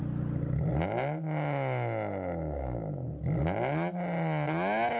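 The exhaust of a Honda Civic Si's K24 four-cylinder engine as it is revved in place, heard close to the tailpipe. The pitch climbs quickly and then sinks slowly back, about three times.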